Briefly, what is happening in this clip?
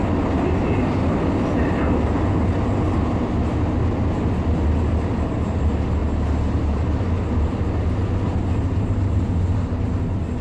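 Tyne and Wear Metrocar (Class 994) heard from inside the passenger saloon while running, a steady deep rumble of wheels and running gear.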